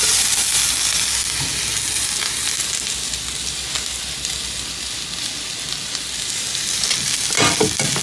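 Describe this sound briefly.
Lamb chops and stinging nettles frying in butter in a pan, sizzling steadily. Metal tongs click against the pan a few times.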